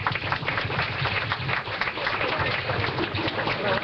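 A roomful of people applauding, a steady patter of many hand claps.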